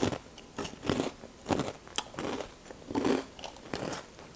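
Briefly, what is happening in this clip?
Flamin' Hot Cheetos being bitten and chewed close to the microphone.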